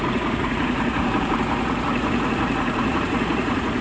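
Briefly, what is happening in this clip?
1997 Daihatsu Espass engine idling steadily, heard close up through the open engine cover under the front seat.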